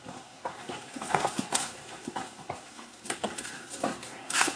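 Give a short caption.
Goats in a wooden pen: scattered knocks and clatter of hooves and heads against the wooden rails.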